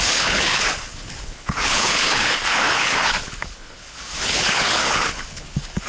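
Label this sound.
snow scraping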